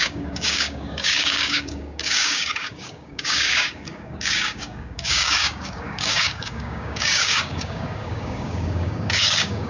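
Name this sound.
scraper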